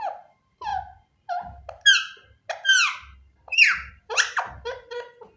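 Alexandrine parakeet giving a run of short squeaky calls, about two a second, each sliding down in pitch, growing louder toward the middle and ending in a few quick chattering notes.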